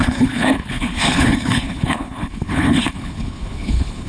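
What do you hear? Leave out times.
A dog sled running over snow: a steady scraping rumble from the runners on the track, with wind buffeting the microphone.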